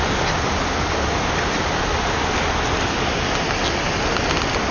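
Steady rushing noise of fast-flowing creek water, heaviest in a low rumble and even throughout.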